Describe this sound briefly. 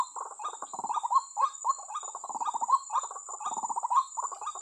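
White-breasted waterhen (ruak-ruak) calls.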